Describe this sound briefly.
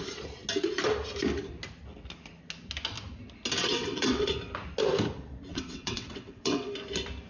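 Kitchen clatter: irregular knocks and clinks of dishes, containers and utensils being handled on a countertop, in several clusters.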